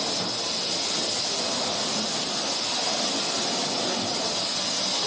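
Steady, loud hiss of escaping steam from the BR Standard Class 7 'Britannia' steam locomotive No. 70013 Oliver Cromwell as it moves slowly past, with no distinct exhaust beats.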